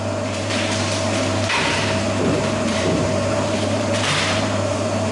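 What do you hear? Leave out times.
STRONGER continuous band sealer with air inflation and date printing running with a steady motor hum.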